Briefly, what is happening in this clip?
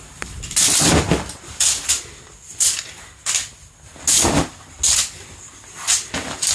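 Irregular bursts of fabric rustling and soft thumps from a cat playing and pouncing on a futon duvet, about seven in all.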